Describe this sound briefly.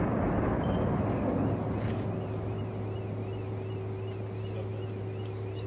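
A ceremonial artillery salute.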